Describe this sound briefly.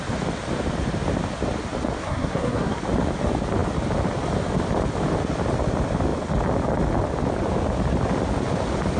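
Ocean surf breaking and washing up a sandy beach in a steady rush, with wind buffeting the microphone.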